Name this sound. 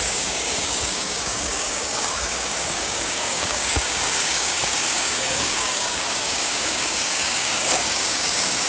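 waterfall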